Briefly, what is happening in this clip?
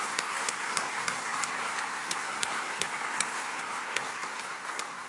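Audience applauding steadily.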